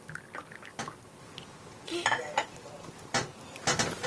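Light clinks of porcelain teacups and saucers, a few sharp taps, two of them close together near the end, as tea is softly poured into a cup.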